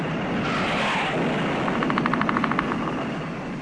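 Battle soundtrack: a steady low rumble with a rapid burst of distant machine-gun fire, about a second long, in the second half, and a brief rushing noise about a second in.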